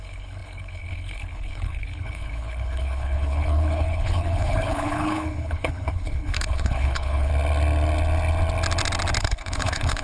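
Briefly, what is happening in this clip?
MINI Cooper R56 (184 hp) with a John Cooper Works exhaust, heard at its twin tailpipes: the engine runs with a low rumble.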